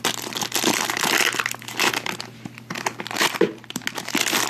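Thin clear plastic bag crinkling in irregular crackles as a 3x3 speed cube is unwrapped by hand, with one sharper crackle about three and a half seconds in.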